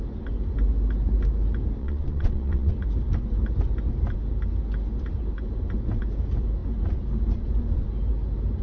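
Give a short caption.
Car road noise heard from inside the cabin while driving: a steady low rumble of tyres and engine, with faint light clicks scattered throughout.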